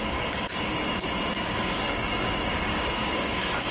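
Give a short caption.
A metal spoon stirring and pressing cabbage into a pot of bulalo broth.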